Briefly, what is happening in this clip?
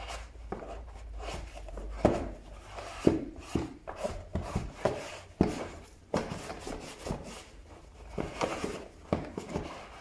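Hand scrubbing and rubbing on the plastic housing of a Parkside PSBM 500 B3 hammer drill during cleaning: irregular scraping strokes mixed with small handling knocks.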